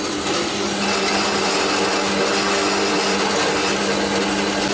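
Horizontal metal-cutting band saw running and cutting through a steel block: a steady motor hum under a dense, even hiss from the blade.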